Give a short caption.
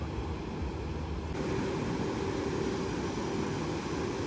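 Small waves breaking and washing up the sand.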